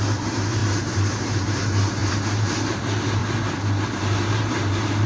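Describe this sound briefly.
Engine of a drain-jetting machine running steadily: a low hum that swells and dips, with a hiss over it.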